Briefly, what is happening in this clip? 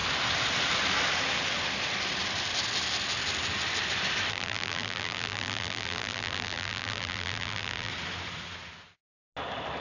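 Train passing: a continuous rolling rumble and rattle of cars on track.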